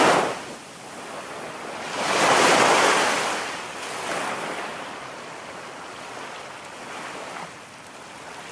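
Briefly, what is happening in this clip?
Ocean waves washing in.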